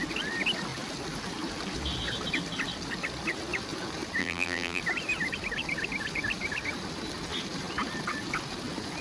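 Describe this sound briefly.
Steady rush of falling water from a waterfall, with birds calling over it throughout in quick series of short, repeated notes.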